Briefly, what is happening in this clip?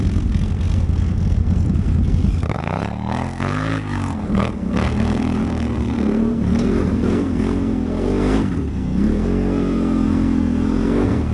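Quad bike (ATV) engine running steadily at idle.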